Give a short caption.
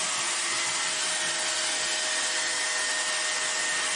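Angle grinder with a cutting disc running steadily, a high even whine over a strong hiss, as the disc cuts into a hard metal ring.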